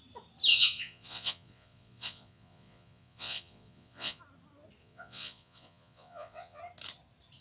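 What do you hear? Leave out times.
Snakehead fish being scraped against the curved blade of a floor-mounted boti.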